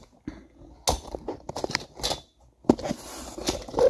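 Handling noise as the camera is picked up and repositioned: irregular clicks, knocks and rustling, with a sharp knock about a second in and another near three seconds.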